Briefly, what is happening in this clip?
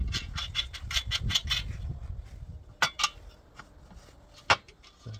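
Steel washer, nut and spanners clinking and clanking on a bolt as the nut is threaded on and the spanners are fitted to tighten it. Several clusters of small metallic clicks and taps.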